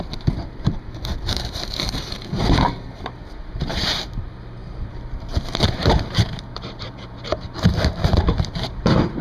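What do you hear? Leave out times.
Cardboard shipping box being opened and handled by hand.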